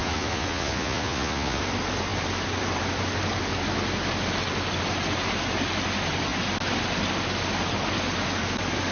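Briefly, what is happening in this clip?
Coldwater River floodwater rushing through a residential street: a steady, unbroken rush of water.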